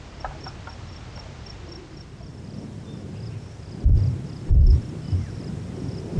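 Crickets chirping faintly and steadily, a short high chirp about four times a second. In the second half come a few dull low thumps, louder than the chirping.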